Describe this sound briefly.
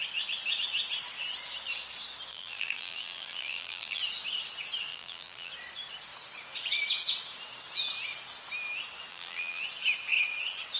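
Many birds singing and chirping together, a dense chorus of short high notes and quick trills.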